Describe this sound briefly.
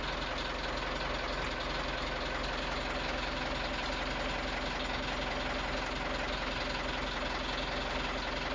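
Boat's inboard diesel engine idling steadily with a knocking diesel clatter.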